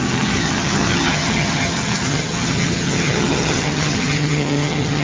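Four-stroke dirt bike engine being ridden on a motocross track, its pitch repeatedly rising and falling as the rider opens and closes the throttle through the jumps and turns.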